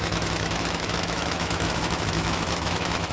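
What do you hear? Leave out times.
Supercharged nitromethane-burning drag-racing engine idling, a fast crackling rattle that holds steady.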